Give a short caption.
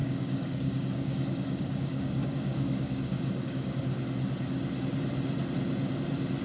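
Claas Lexion 650 combine harvester running steadily while cutting and threshing wheat: a constant engine and machinery hum, growing slightly louder as it comes closer.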